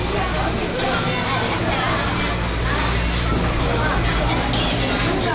大溪黃昏市場, 桃園市大溪區 - Traditional dusk market
Traditional dusk market
Taoyuan City, Taiwan, 9 August, 15:58